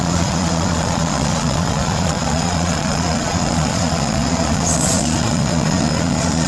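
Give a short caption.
A motor vehicle engine running steadily.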